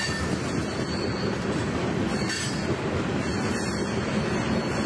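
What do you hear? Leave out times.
Covered hopper cars of a freight grain train rolling past: a steady rumble of steel wheels on rail, with clicks over the rail joints and brief high wheel squeals.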